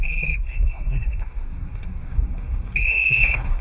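Trackside whistles blown at a downhill mountain-bike race: a short shrill blast about a quarter second in, a few quick trilling toots, then a longer, louder blast about three seconds in, over a low rumble.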